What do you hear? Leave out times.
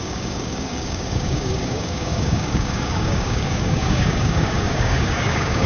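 Passenger train pulling out of a station, the rumble of the carriage and wheels on the rails growing steadily louder as it gathers speed, heard through an open carriage window.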